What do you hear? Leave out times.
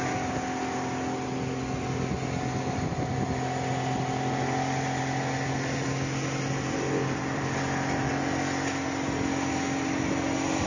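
Small motorboat's engine running steadily at cruising speed, a constant low drone, with water rushing and splashing along the hull.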